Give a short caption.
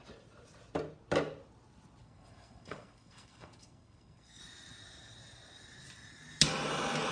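Knocks and rustling of things being handled on a worktable.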